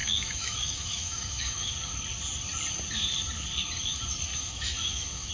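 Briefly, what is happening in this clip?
Steady chorus of insects trilling at a high pitch, with scattered shorter chirps over it and a low rumble underneath.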